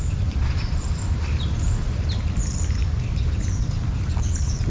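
A cat eating chunks of wet food from a clay dish close by, with faint chewing clicks. Small birds chirp over and over in the background above a steady low rumble.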